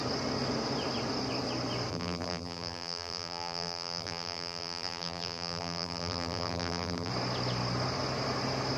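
A steady, high insect drone over the low hum of a JCB backhoe loader's diesel engine working on the road. The engine hum eases off about two seconds in and comes back up about six seconds in.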